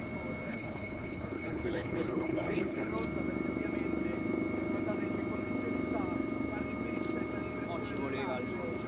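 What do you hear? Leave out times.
Helicopter cabin noise in flight.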